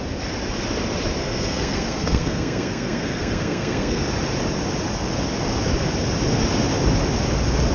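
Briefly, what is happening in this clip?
Ocean surf breaking and washing against a rock jetty, a steady rushing wash of waves, with wind buffeting the microphone.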